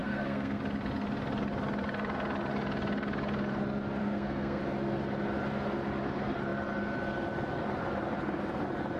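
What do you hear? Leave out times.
Steady engine drone: a low hum with a fainter high whine above it, holding an even level without any sudden sounds.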